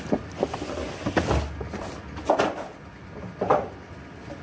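A box and its packaging being opened and handled by hand: several sharp knocks and clicks with rustling between them.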